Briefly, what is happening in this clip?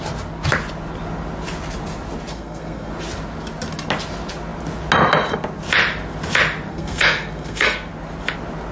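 Knife slicing an apple on a wooden cutting board: short, sharp knocks each time the blade meets the board, coming in quick runs of four to six with pauses between.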